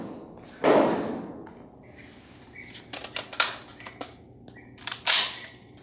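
Rifle shots in an indoor range: two shots about a second apart, each with a fading, echoing tail, then a few sharp clicks and a third, sharper shot about five seconds in.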